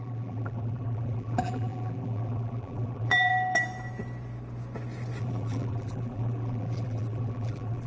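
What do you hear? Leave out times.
Kitchen work at a counter: a wooden rolling pin knocks and rolls over dough sheets, with scattered light taps and two ringing clinks of dishware, over a steady low hum.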